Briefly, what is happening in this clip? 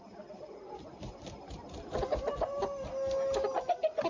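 A flock of young chickens clucking.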